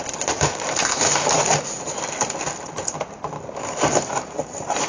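Cardboard box being opened by hand: flaps pulled apart and packing tape peeled back, a run of rustles and scrapes with a few sharp clicks in the first two seconds.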